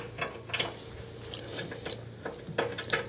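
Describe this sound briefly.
Scattered light metallic clicks and knocks, irregularly spaced, as small metal parts are fitted by hand into the brake assembly under a Speed Queen washer's transmission. A low steady hum runs underneath.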